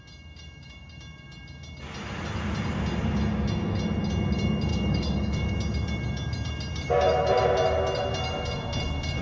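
A train rumbling, growing louder from about one and a half seconds in, then a train horn sounding a chord for about two seconds, some six and a half seconds in.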